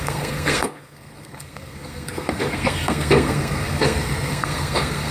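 Small clicks and taps from handling wires and a soldering iron while tinning wire terminals, over a steady low hum. There is one sharp click about a second in, after which the sound briefly drops away before the taps resume.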